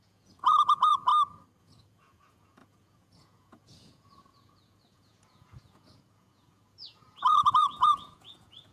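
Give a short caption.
Zebra doves (perkutut) cooing.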